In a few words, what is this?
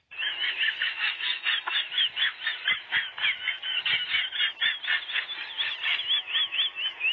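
kitten and puppies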